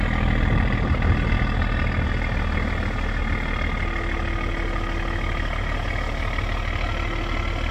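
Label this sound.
boat engine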